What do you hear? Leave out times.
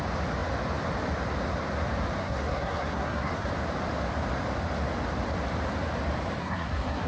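White water rushing steadily down a small waterfall below a weir and over rocks, heard up close.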